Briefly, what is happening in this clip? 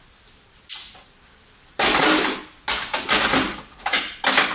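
Metal kitchen utensils clattering and rattling as a drawer of tongs, knives and other tools is rummaged through, in bursts of quick clinks.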